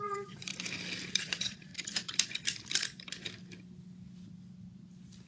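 A child humming a held note for under a second, then a scatter of light clicks and rattles for about three seconds, over a steady low hum.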